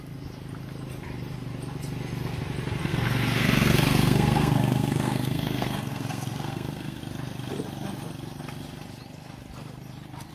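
Motorcycle engine passing by, growing louder to a peak about three and a half seconds in and then fading away over the next several seconds.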